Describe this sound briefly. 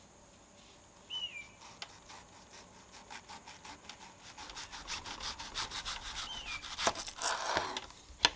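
Small kitchen knife cutting through a tomato against a wooden cutting board: scattered soft cuts and board knocks.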